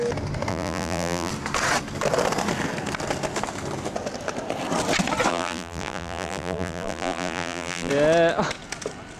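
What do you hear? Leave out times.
Skateboard wheels rolling over stone paving: a steady, loud grinding rush, broken by occasional sharp clacks of the board.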